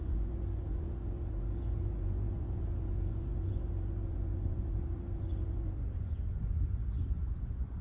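BMW Z4 3.0si's straight-six engine idling with a steady low exhaust rumble as the car creeps out of a garage; a steady higher tone in the engine sound slides down in pitch about five and a half seconds in. Birds chirp faintly.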